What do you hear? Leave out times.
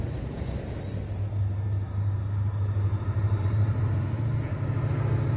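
Diesel freight locomotives running as the train moves over the bridge: a steady, loud low engine rumble.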